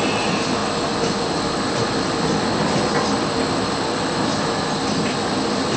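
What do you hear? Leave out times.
Paper napkin folding machinery running steadily, a continuous mechanical clatter with a steady high whine.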